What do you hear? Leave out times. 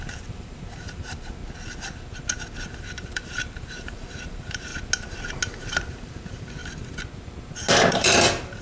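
Sporadic metallic clicks and clinks of a hex key working out the two 4 mm bolts that hold the muffler on a two-stroke string trimmer engine.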